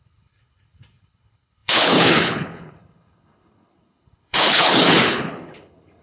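Two single shots from an AR-15-style .223 rifle, about two and a half seconds apart, each trailing off over about a second.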